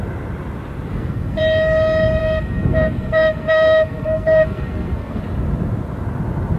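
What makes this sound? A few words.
locomotive horn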